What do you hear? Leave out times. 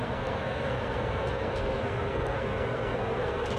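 Cat 304D mini excavator running steadily as it works its arm and bucket, a high whine held over the engine's low rumble.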